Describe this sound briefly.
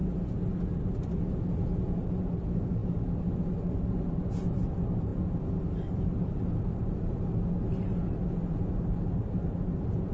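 Steady engine and road noise heard inside the cabin of a moving vehicle, with a constant low hum.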